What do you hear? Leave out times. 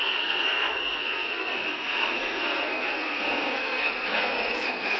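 Boeing B-52 Stratofortress's eight jet engines running in a low flyby: a steady rush of jet noise with a high whine that slowly falls in pitch.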